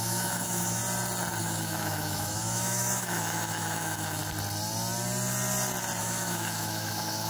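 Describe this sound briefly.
Backpack two-stroke petrol brush cutter running at high revs while cutting grass.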